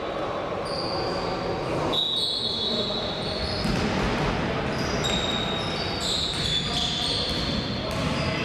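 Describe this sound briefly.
Basketball game sound: the ball bouncing on the court, with many short high squeaks from sneakers and a crowd chattering.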